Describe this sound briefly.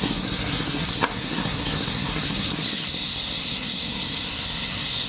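Stationary engine runs steadily, driving a belt-driven circular saw bench.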